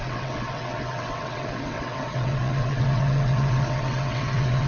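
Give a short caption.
Engine-driven pressure washer running steadily under the hiss of its spray.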